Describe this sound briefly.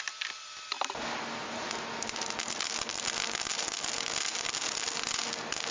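Small metal staples clicking on a plywood sheet.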